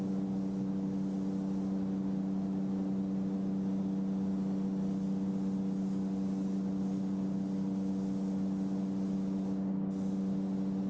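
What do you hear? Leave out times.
A motor or engine running at a constant speed: a loud, steady hum that does not change pitch.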